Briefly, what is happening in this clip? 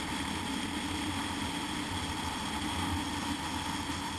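Motorcycle engine running steadily at cruising speed, heard from the rider's seat, with wind rush over the bike. The engine keeps an even note throughout, with no revving or gear changes.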